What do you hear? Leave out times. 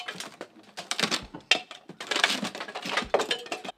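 Old cedar shingles being pried and pulled off a wall, with wood cracking and scraping in quick bursts.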